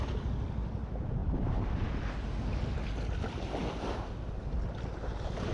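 Wind buffeting the microphone in an uneven rumble, over small waves lapping on a sandy shore.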